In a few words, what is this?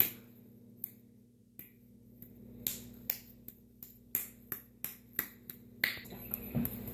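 clay slapping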